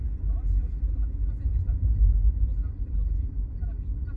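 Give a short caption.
Steady low rumble inside a car's cabin, with a faint television broadcast, commentary included, playing through the car's audio system.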